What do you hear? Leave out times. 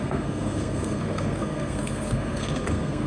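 Handling noises from a 1:24 diecast Bentley Mulsanne model car.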